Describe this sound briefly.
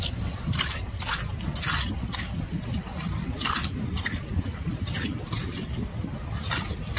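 A short-handled metal clam rake digging into wet, shell-filled mud, its tines scraping and clicking against shells in irregular strokes, over a steady low rumble.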